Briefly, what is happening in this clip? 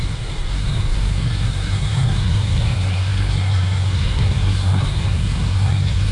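Motorcycle engine idling steadily.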